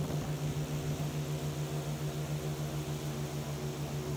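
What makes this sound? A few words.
airboat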